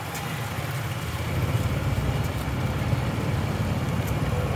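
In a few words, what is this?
traffic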